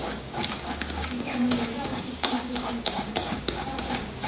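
Vegetable peeler scraping the skin off a zucchini in a quick run of short, faint strokes, several a second.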